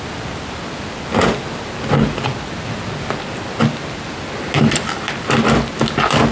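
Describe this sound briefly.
Fingers poking and kneading old purple slime that is soaked in hot water, shaving cream and liquid soap, giving short wet squelches.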